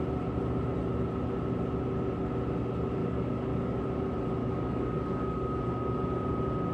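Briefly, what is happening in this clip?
Steady machine hum and hiss, as of a fan or ventilation running, with a thin, high, steady whine on top.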